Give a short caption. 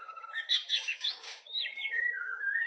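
Male white-rumped shama (murai batu) singing.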